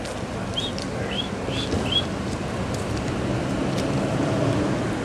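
Steady outdoor street background noise with a faint low hum, and four short, high chirps from a small bird between about a half and two and a half seconds in.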